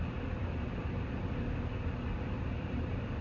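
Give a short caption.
Steady low background hiss with a faint hum underneath, unchanging throughout: room tone, with no distinct sound event.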